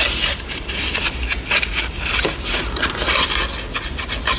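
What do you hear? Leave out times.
Folded paper figurines and tissue paper being handled and unfolded by hand.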